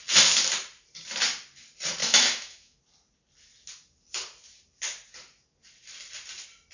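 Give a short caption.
Packing tape pulled off the roll and wound around a coiled package in repeated short, noisy pulls, some louder than others, with brief quiet gaps between.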